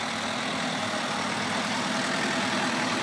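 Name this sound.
tractor engine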